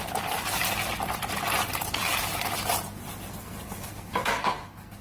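Dried kidney beans poured from a plastic tub into a pastry-lined tart tin as baking weights for blind baking: a dense rattling patter for about three and a half seconds, then softer shifting as the beans are spread by hand, with a short clatter about four seconds in.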